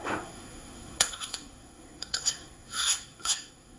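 A metal spoon clinking and scraping against a plate and a mayonnaise tub as mayonnaise is spooned onto grated cheese and egg: one sharp clink about a second in, a few lighter clicks, then two short scrapes near the end.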